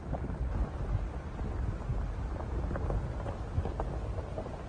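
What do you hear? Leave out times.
Jeep rolling slowly along a gravel road: a steady low rumble of tyres and engine, with gravel crunching and scattered small pops of stones under the tyres.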